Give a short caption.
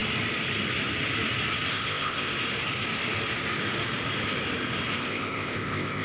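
Freight train of tank wagons rolling past at close range: steady, unbroken noise of wagon wheels running on the rails.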